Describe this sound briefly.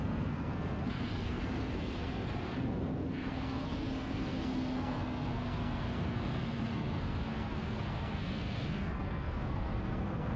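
Wind noise rushing over the camera microphone of a sport motorcycle at road speed, with the bike's engine running underneath at a fairly steady pitch. The rush thins briefly a few times.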